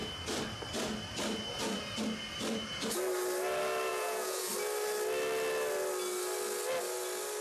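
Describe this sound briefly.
Narrow-gauge steam locomotive.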